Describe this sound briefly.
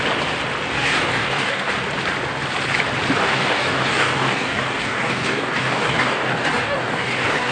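Sea water rushing and splashing past the bow of a moving boat, with a steady low motor hum and wind on the microphone.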